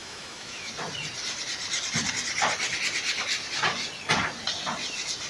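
Bristle paintbrush scrubbing acrylic paint across sketchbook paper in quick back-and-forth horizontal strokes, a faint scratchy rubbing that starts about half a second in.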